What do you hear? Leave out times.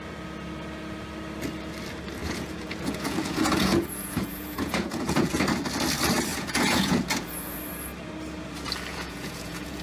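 Rigid hydraulic concrete pulverizer on an excavator crushing reinforced concrete: loud bursts of cracking and grinding as the jaws bite, over the excavator's engine running steadily. The bursts come several times, with stretches of only the engine hum between them.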